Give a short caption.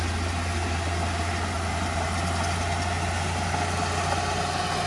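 Heavy diesel engine of earthmoving machinery running steadily at a low, even pitch, with a few brief dips and rises in load.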